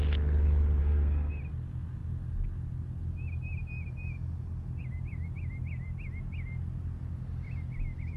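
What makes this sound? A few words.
aircraft engine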